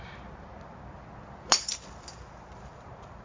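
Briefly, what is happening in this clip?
A golf driver striking a teed ball.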